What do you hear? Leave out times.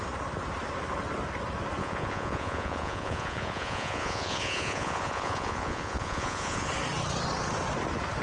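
Steady road and wind noise from a vehicle driving along a city road, with other vehicles passing now and then.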